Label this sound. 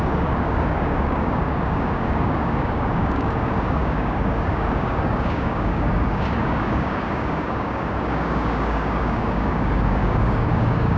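traffic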